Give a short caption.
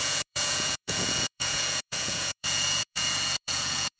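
Heavy truck engine running steadily, with a constant low hum and a steady whine, as from a fire engine running its pump.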